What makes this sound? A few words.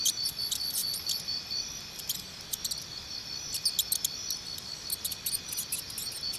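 cricket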